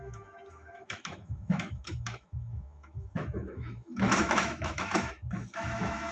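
Canon PIXMA iP2770 inkjet printer printing a page, now working after its 5B00 waste-ink error was reset: clicks and whirring from the paper feed and print-head carriage. A louder stretch of mechanical clatter comes about three and a half seconds in, followed by a steady whir near the end.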